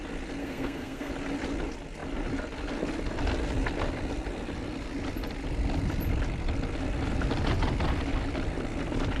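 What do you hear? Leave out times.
Mountain bike riding on a trail: steady wind rush on the microphone with the tyres rolling and the bike rattling over bumps.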